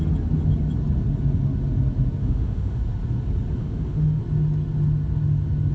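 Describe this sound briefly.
Boeing 737-700's CFM56-7B jet engines winding down, heard from inside the cabin.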